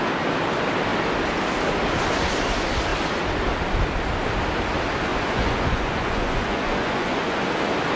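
Steady rushing wash of ocean surf breaking on a sandy beach, with low gusts of wind buffeting the microphone about four seconds in and again a little later.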